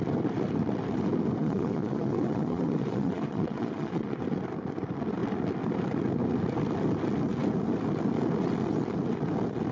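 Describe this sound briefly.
Steady road and engine noise of a car driving, an even rumble without pauses or changes in pace.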